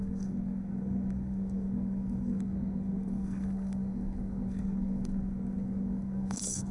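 Steady hum of an airliner's jet engines while taxiing, heard from inside the cabin, with a constant low drone. A single sharp click about six and a half seconds in.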